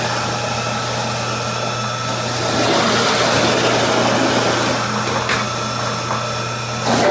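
Electric juicer motor running steadily, its hum swelling into a louder grinding about two and a half seconds in and again about six and a half seconds in as fruit is pushed down the feed chute. A sharp click comes in between.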